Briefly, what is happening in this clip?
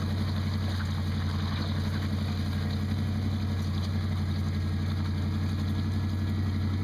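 Rock buggy's engine running under load at high, steady revs while the buggy crawls up a rock ledge.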